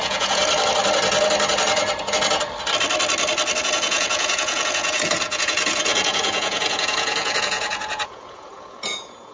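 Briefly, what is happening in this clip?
Wood lathe spinning a large wooden stump blank while a hand-held turning tool cuts into it: a steady mechanical hum under a dense scraping of tool on wood.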